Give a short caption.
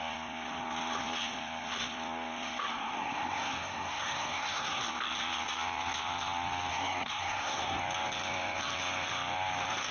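Backpack brush cutter's small engine running steadily as it cuts through light undergrowth, its pitch wavering slightly under load.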